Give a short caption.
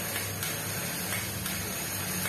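Gear-reduction starter motor bench-tested off a car battery: a sharp click as it is connected.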